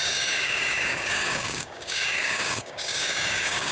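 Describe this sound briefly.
A hand turning tool cutting into jackfruit wood spinning on a lathe.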